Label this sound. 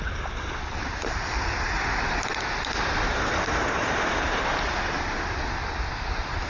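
ocean waves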